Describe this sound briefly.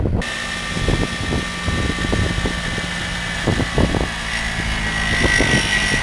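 Hybrid sonic/rotary drilling rig running its drill head on the drill string: a steady high whine over a low hum, with occasional knocks.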